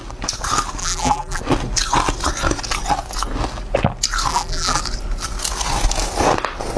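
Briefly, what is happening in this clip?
Chewing and crunching mouthfuls of crushed ice, close to the microphone: a dense, continuous crackle of breaking ice.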